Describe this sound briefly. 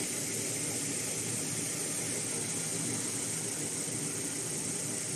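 CIL-SP-C toilet paper and kitchen towel rewinding machine running with a steady mechanical whir and hiss.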